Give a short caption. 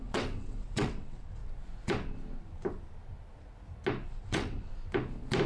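A hand slapping down on a con rod again and again to tap a new piston, rings on, into its finned cylinder barrel on a Fiat 500 engine.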